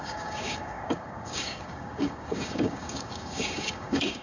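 Hard plastic poultry crate parts knocking and clattering as a side wall is worked into the base, with a louder knock about three and a half seconds in and a sharp click near the end.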